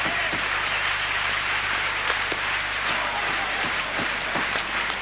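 Arena crowd cheering and applauding steadily during an ice hockey game, with a few sharp knocks from play on the ice, the loudest near the end.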